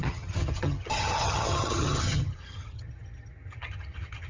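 A few low knocks and bumps, then about a second and a half of steady rushing water as a cup is filled for a morning gargle, cutting off sharply, followed by a quiet stretch with faint swishing of water in the mouth.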